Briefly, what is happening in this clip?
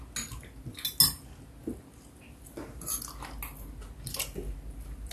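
Close-up eating sounds: chewing with scattered light clicks and scrapes of a spoon in a ceramic rice bowl.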